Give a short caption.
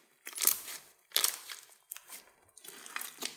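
Hands squeezing and kneading glossy slime mixed with foam beads.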